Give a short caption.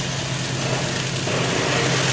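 Coconut husk chipping machine, driven by a 5 hp electric motor, running steadily while cutting husk into small chips, a constant motor hum under the noise of the cutting.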